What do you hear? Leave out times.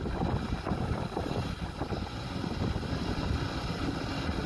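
Kobelco SK140 hydraulic excavator's diesel engine running steadily under load as it swings back and digs into the soil, with wind rumbling on the microphone.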